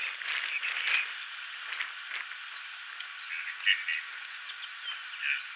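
Scattered short chirping calls of small wild animals, fairly faint, with a few quick gliding notes around the middle.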